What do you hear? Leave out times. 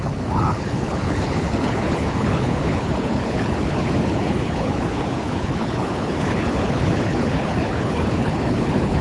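Sea surf breaking and washing up a sandy beach: a steady rushing noise that slowly swells and eases as the waves come in.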